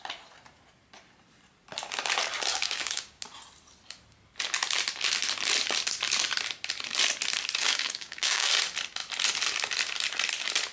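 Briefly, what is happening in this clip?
Crinkly plastic packaging of a blind-box art-toy figure being handled.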